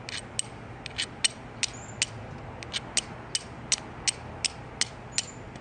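Carbon-steel fire striker struck again and again against the edge of a hand-held rock, about twenty sharp clicks at two or three a second, stopping about five and a half seconds in. It is throwing sparks onto the blackened end of a matchlock wick to catch an ember.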